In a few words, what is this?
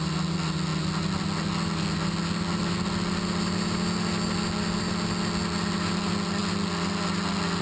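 drone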